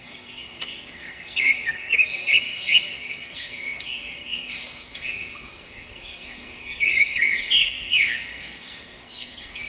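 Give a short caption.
Small birds chirping and trilling in quick clusters of high notes.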